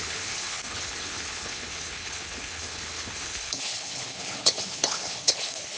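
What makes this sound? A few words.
wok frying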